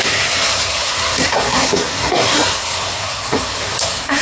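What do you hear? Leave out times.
Wooden spatula stirring chicken pieces and ground masala paste in a clay pot over the heat.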